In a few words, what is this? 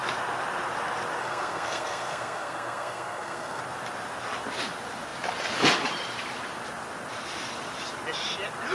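thrown trash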